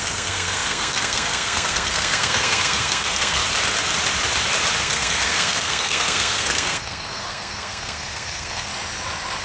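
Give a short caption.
OO gauge model trains running on the layout track: a steady running noise of small motors and wheels on the rails.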